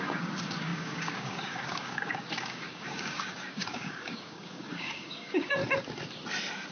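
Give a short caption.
A pig eating while lying down.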